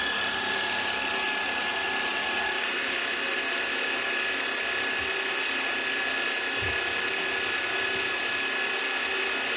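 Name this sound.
milling machine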